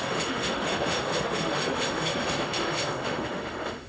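Audience clapping steadily, applause given as a vote for one answer in a quiz. It tails off slightly near the end.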